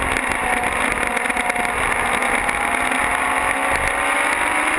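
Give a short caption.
Motorcycle engine running at track speed, its pitch rising and falling again and again as the rider opens and closes the throttle through corners, with wind rushing over the bike-mounted camera.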